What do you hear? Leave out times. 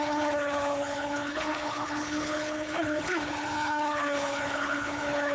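A TenShock Mini Eco RC speedboat's electric motor whining steadily at high throttle as the boat circles on the water.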